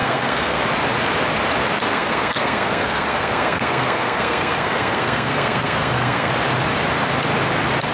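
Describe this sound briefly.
Steady rain falling, a constant even hiss.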